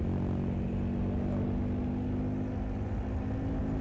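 Motor vehicle engine running steadily at an even pitch.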